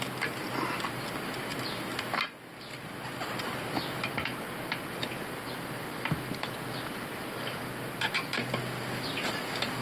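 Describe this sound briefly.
Steel tire levers and a screwdriver clinking and scraping against a steel wheel rim as a tire bead is levered over the rim by hand: irregular sharp metallic clicks.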